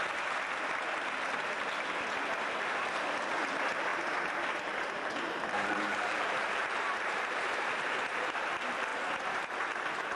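Audience applauding: steady, sustained clapping from many people.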